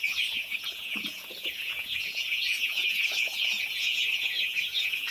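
A shed full of seven-day-old chicks peeping continuously: a dense, high chorus of many overlapping chirps.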